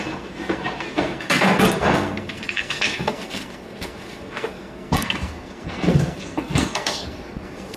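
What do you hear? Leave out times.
Handling noise on a workbench: irregular knocks, clacks and bumps as a foam pad is lifted off a rubber tray and two wooden boards are picked up and set down.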